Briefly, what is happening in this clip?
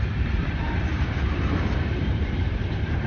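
Container freight wagons rolling past at close range: a steady low rumble of steel wheels on the rails, with a few brief clicks and clanks.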